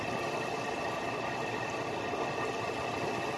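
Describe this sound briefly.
Fishing boat's engine running steadily, a constant mechanical drone with a few fixed tones over a dense rush of noise.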